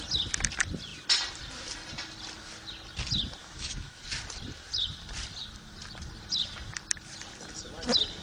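Low steady rumble, like wind on the microphone, with scattered short high chirps falling in pitch, a few sharp clicks and faint voices.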